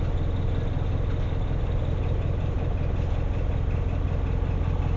Boat 2022-05-03 19.36.33 In1
Short boat trip to cross the Aberdeen Typhoon Shelter(Aberdeen to Ap Lei Chau) in Hong Kong. Recorded with Sennheiser AMBEO Smart Headset.
field-recording, boat, Hong-Kong, Binaural